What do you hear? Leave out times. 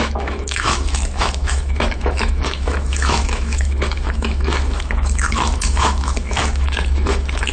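Close-miked chewing of crisp croquant choux pastry: a steady run of small crunches from the crumbly crust.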